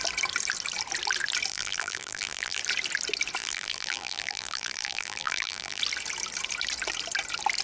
Rue de Lesseps 75020 Paris
Vanne dégout, eau
world listening day
Paris, France